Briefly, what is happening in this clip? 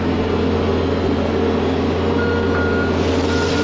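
Skid-steer loader's engine running steadily as it scrapes manure along the barn alley with a blade.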